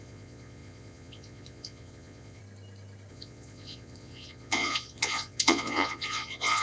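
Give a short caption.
Mustard seeds heating in oil in a metal frying pan.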